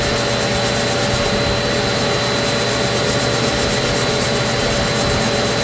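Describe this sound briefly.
Small random-orbital sander running with a steady whine, its pad rubbing over body filler on a car panel with a continuous rasping hiss.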